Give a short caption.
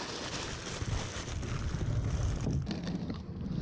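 Plastic bag rustling and crinkling as it is handled.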